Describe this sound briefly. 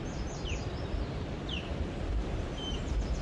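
Wind noise on the microphone, a steady low rumble.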